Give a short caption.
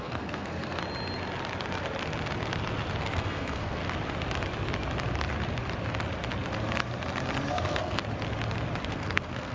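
Heavy rain falling.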